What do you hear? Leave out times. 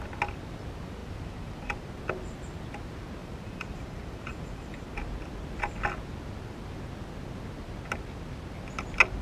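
A sparrow pecking at seed on the rim of a bird bath: about a dozen short, sharp ticks at uneven intervals, some in quick pairs, over a steady outdoor hiss.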